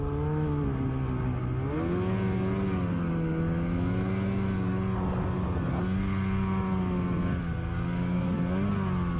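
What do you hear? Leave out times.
Polaris Assault snowmobile's two-stroke engine running loud and steady under way. Its pitch dips and climbs back several times as the throttle is eased and reopened.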